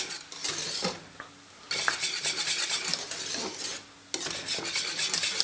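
Wire whisk beating cornmeal porridge in a stainless steel pot: rapid scraping and clinking of the wires against the pot, with two short pauses.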